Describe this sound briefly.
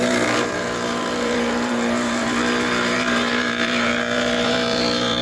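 Breville Barista Express espresso machine's vibratory pump humming steadily as the shot starts, in pre-infusion before any coffee flows.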